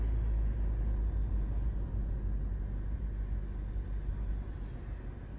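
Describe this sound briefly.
Road and engine rumble heard from inside a moving car's cabin.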